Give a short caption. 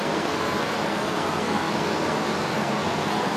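Heavy transporter trucks driving slowly past in a column, heard as a steady hiss with a low engine hum that stays even throughout.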